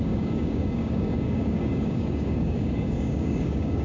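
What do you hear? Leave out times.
Airbus A320 cabin noise during the climb after takeoff: the jet engines and airflow make a steady, loud drone, with a few faint steady high whines above it.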